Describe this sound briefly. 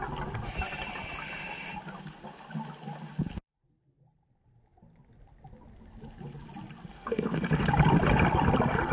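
A scuba diver breathing through a regulator underwater.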